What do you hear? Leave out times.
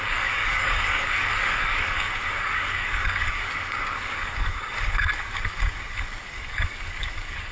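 Mountain bike rolling over a rough gravel and scree trail, heard through a handlebar-mounted camera: a steady rumble of tyres and wind on the microphone.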